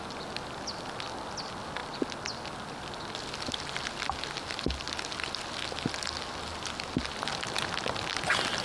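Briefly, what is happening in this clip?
Light rain: scattered drops ticking close by over a faint steady hiss.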